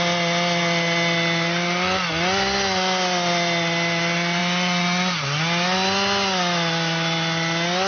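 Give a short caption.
Stihl MS 660 two-stroke chainsaw running at full throttle while cutting into a standing tree's trunk. The engine pitch holds high and repeatedly sags and recovers as the chain bogs under load.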